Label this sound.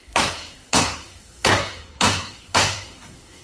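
hammer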